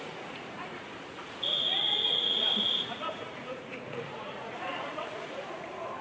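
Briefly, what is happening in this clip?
Referee's whistle starting a backstroke race: five short blasts.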